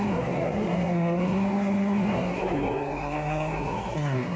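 Muscle car engine held at high revs during a burnout, its pitch climbing slowly, then falling sharply near the end as the revs drop.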